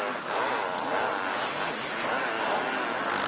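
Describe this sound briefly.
Several two-stroke motocross bikes racing past at full throttle, their engines' pitch repeatedly rising and falling as riders rev, shift and back off.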